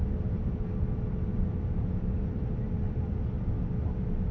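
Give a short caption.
Steady cabin noise inside a Boeing 787-9 on approach: the low rush of airflow and engines, with a steady hum and a faint tone that slowly falls in pitch.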